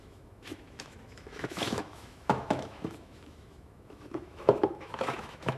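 A dozen or so irregularly spaced knocks and soft thuds in a small room, such as footsteps and objects being set down.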